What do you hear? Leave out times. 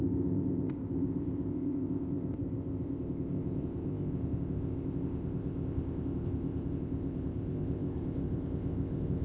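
Cabin sound of a BMW 740d's 3.0-litre inline-six diesel under hard acceleration in an automatic, pulling up to about 200 km/h over heavy road and wind noise.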